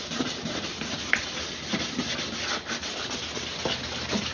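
Wet sanding by hand with 1000-grit sandpaper on a sanding pad, scrubbed back and forth over a plastic headlight lens: a continuous rasping rub, the stage that takes out the 600-grit scratches before polishing.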